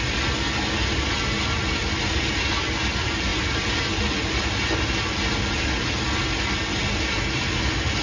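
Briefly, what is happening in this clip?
Countertop blender motor running steadily, pureeing a ginger-and-garlic sauce.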